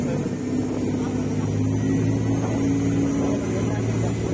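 A motorboat engine running at a steady drone as the boat cruises, with the hiss and churn of its wake.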